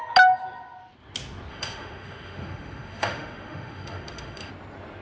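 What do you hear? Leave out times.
Metal machine parts clinking as they are fitted by hand.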